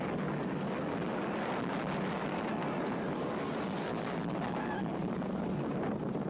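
Wind rushing over the phone's microphone and the roll of the Corkscrew's train on its steel Arrow Dynamics track, loud and steady, as the front car runs through the inversions at speed.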